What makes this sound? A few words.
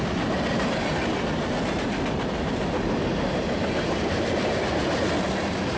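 freight train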